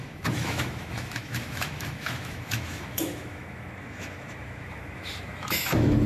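Handling noise as woven big-bag fabric is laid and smoothed on the bed of an automatic sewing machine: scattered light clicks and knocks, then one loud thump about five and a half seconds in.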